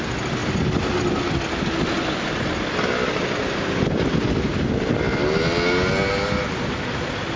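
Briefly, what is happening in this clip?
Cars driving past at close range.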